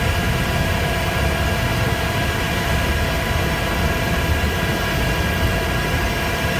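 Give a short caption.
UH-60 Black Hawk helicopter hovering, its twin turboshaft engines giving a steady whine of several tones over a low rotor rumble.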